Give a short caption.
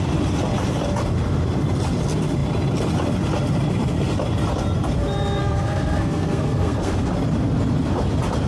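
Diesel-hauled passenger train passing close by at a level crossing. There is a heavy engine rumble as the locomotive comes through.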